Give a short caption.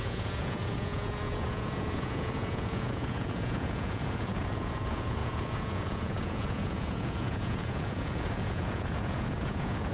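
A 125cc two-stroke shifter kart engine at racing speed, its pitch climbing steadily through the gears as it accelerates, with a low rumble of wind buffeting the microphone.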